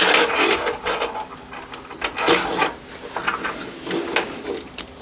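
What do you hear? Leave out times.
Handling noise from cables and connectors: scattered rustling, rubbing and light clicks as wires are fitted into a screw terminal block and plugged into a DVR.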